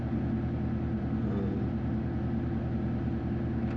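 Jaguar XF's engine idling, heard from inside the cabin as a steady low pulsing hum, with the air-conditioning fan hissing over it.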